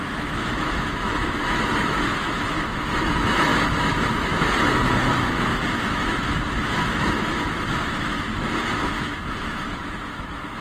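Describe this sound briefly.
Wind rushing over the microphone of a moving motor scooter, with the scooter's engine running steadily underneath.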